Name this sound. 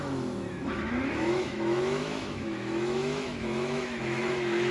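car engine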